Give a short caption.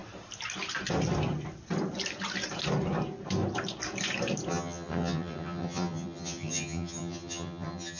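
Water running and splashing at a workshop sink while a #400 whetstone is wetted and handled.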